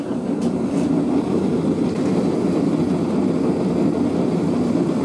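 Propane burner of a VEVOR gas melting furnace lighting with a sudden whoosh, then running with a steady low rushing noise, its air choke not yet opened fully.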